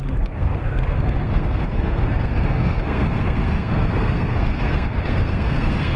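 Wind buffeting the microphone: a loud, rough, steady rumble that swells in about half a second in.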